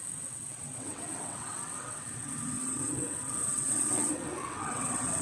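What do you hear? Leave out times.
CNC lathe turning metal cable gland parts.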